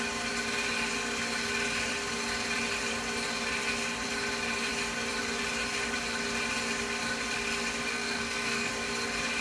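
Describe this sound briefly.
Film projector running: a steady motor and fan whir with a constant hum of several fixed tones, unchanging throughout.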